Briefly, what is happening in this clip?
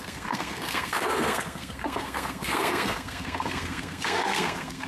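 Plastic bucket bailing muddy water out of a shallow pond.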